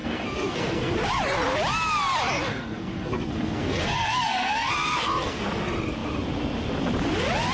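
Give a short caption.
Brushless motors and propellers of a 4-inch FPV freestyle quadcopter (T-Motor 1507 motors, Gemfan 4-inch props) whining, the pitch climbing and dropping several times as the throttle is punched and cut, over a steady rush of air on the onboard camera's microphone.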